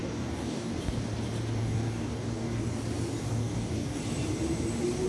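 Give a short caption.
KRL Commuter Line electric train pulling away from the platform, a steady rumble with its traction motors' whine rising in pitch as it gathers speed.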